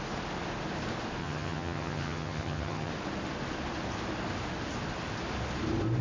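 Steady rain falling, an even hiss. Near the end a louder low rumble sets in over it.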